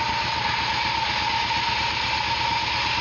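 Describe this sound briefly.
Band saw running without cutting: a steady high whine over a fast, even low chug from its drive engine.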